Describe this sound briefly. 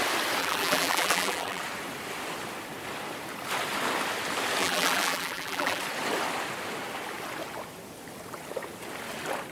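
Ocean surf.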